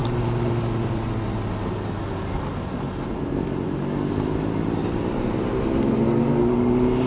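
Motorcycle engine running while riding; its pitch sags a little, then climbs steadily over the last few seconds as it speeds up.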